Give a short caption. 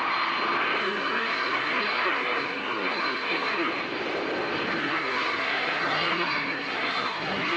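Jet airliner engines running close by.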